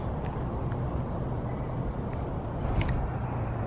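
Steady low rumble of road traffic, with a faint click about three seconds in.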